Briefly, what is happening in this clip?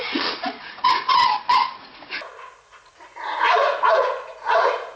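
A dog whining in a high, drawn-out tone over clicks and knocks.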